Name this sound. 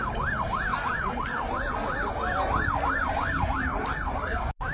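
siren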